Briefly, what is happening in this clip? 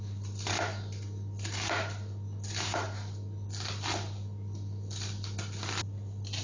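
Chef's knife slicing a red onion on a wooden cutting board.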